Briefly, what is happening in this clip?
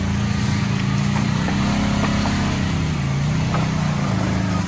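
Off-road vehicle's engine revving up and down under load on a rough trail.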